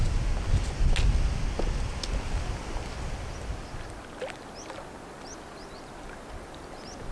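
Outdoor mountain ambience: a low wind rumble on the microphone with two sharp clicks, then from about four seconds in a quieter stretch with faint, sparse high bird chirps.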